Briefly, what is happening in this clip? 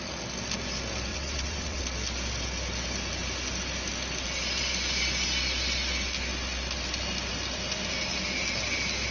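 Stick (shielded metal arc) welding on steel: the electrode's arc crackling and hissing steadily as it burns along a corner joint, over a steady low machine hum.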